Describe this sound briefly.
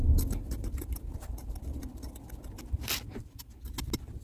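Scissors snipping through quilted towel fabric along the edge of a bath mat, with many short sharp clicks, plus cloth rustling and bumps from handling the fabric on the table.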